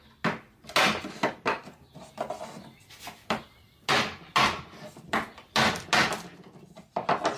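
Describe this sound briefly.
Hammer striking a block of wood to knock a cabinet door's glued stile off its rails.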